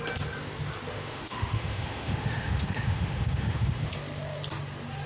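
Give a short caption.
A spoon clicking and scraping against a plate in scattered short ticks as food is scooped up, over a low steady hum.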